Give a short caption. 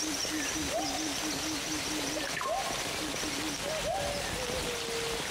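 Layered nature ambience.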